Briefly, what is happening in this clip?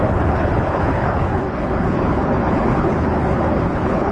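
Steady cabin noise of a Boeing 777-300ER airliner in flight: an even rush of airflow and engine hum.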